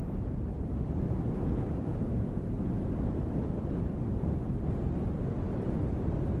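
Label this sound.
rumble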